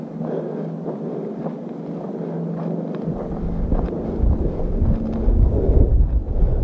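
Footsteps of a hiker walking on a dirt trail, faint and regular. Wind begins rumbling on the camera's microphone about three seconds in and grows louder.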